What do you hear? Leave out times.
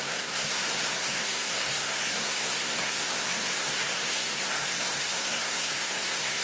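Small waterfall pouring over a curved stone weir from a lake into a rocky pool: a steady, unbroken rushing hiss of falling water.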